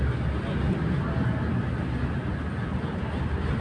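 Tram running along its track, heard from inside the passenger cabin: a steady low rumble of wheels on rails and running gear.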